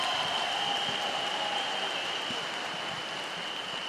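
Large audience applauding in a big hall, the clapping slowly dying down, with a faint steady high tone over it.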